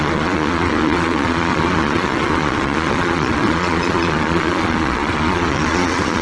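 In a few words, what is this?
background noise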